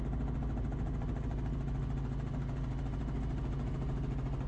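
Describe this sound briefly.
Helicopter engine and rotor drone heard inside the cabin in level flight: a steady, loud low hum that holds an even pitch.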